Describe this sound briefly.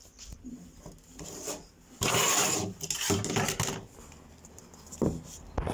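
Irregular handling noise from the phone that is recording, gripped and moved by hand: scattered knocks, rustles and scrapes on the microphone.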